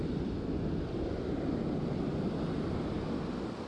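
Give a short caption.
Heavy sea surf breaking and washing up the shore in a steady low rush, with wind rumbling on the microphone.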